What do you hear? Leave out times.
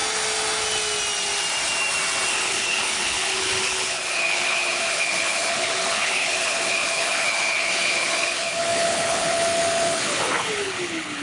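Handheld electric sander, hose-connected to a dust extractor, running steadily with a constant whine as it sands a wooden mast spar flat.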